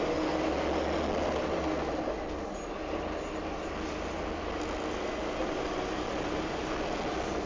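Scania K310 city bus heard from inside its passenger cabin while driving: a steady engine drone mixed with road noise.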